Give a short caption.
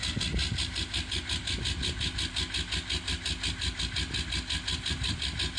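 Old Detroit Diesel V8 idling cold at about −22 °C, its exhaust chuffing in an even, train-like rhythm. It is a cold-start idle with only six of its eight glow plugs working.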